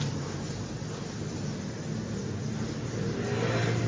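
Steady low rumble with an even hiss over it, background noise with no distinct event.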